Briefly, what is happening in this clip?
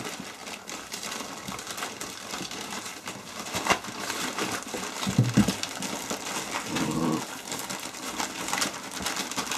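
A plastic bag of dried horse lung crinkling and crackling as two Dalmatian puppies bite and paw at it, trying to tear it open.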